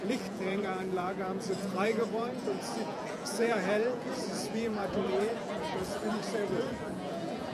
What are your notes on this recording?
One discutant compliments the arrangement of the exhibition, which creates an antmosphere reminding of an atelier: the sheathing of the ceiling was removed so that the harsh light shines directly onto the paintings. And, he says that especially with the laquer paintings Richter manoeuvres very close between "meaningful" and "arbitrary". And he is right! Some of these paintings look like IKEA industry prints.